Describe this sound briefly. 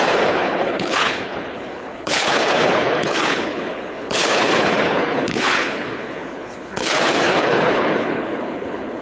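A 200-gram, 12-shot fan-cake firework firing a series of shots.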